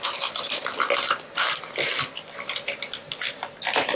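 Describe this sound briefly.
Clear plastic bags holding raw burger patties crinkling and water sloshing as the bagged patties are lowered into a pot of water for a water-bath cook, in irregular bursts.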